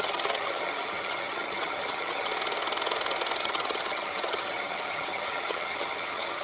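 Felting needle stabbing rapidly into wool roving on a felted wool ball, a fast run of fine ticks. It breaks off about half a second in, leaving only a few scattered soft clicks, then resumes near the end.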